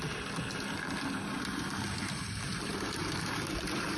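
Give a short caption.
Heljan 009 model locomotive Lyn running with its coaches on a model railway: the faint, steady whirr of its small motor and wheels on the rails.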